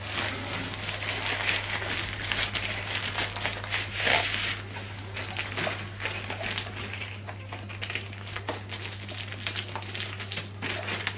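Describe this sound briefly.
Recycled plastic packaging film crinkling and rustling in bursts as plastic-wrapped soundbar sections are handled and a sleeve is pulled off, with scattered light taps.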